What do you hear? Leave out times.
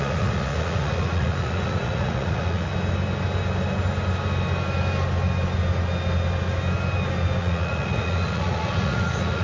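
Liebherr R 984 mining excavator running steadily under working load as it digs and swings: a deep diesel drone with a steady high whine over it.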